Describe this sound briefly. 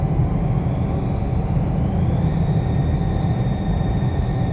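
Haas ST-10 CNC lathe running with a steady hum and a constant tone.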